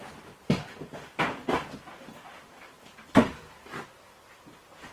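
Wooden strapping boards knocking together as they are handled and shifted: about five sharp knocks, the loudest about three and a half seconds in.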